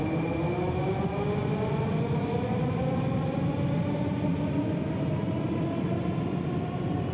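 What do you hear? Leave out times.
Metro train pulling out of the station.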